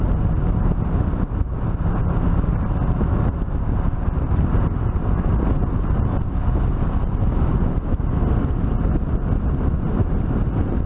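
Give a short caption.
Suzuki DR650 single-cylinder engine running steadily at cruising speed, mixed with heavy wind rush on a helmet-mounted action camera's built-in microphone.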